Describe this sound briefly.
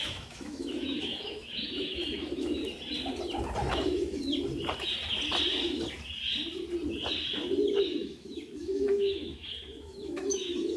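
Domestic pigeons cooing over and over, a steady run of low, throaty arching coos.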